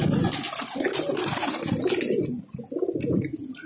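Domestic pigeons cooing, low wavering calls overlapping one another, with a few scattered light clicks.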